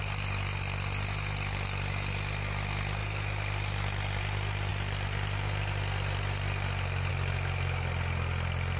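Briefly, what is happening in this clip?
Massey Ferguson 1035 DI tractor's 35 hp three-cylinder diesel engine running under load while pulling a cultivator, growing louder as the tractor comes close, its note wavering near its loudest.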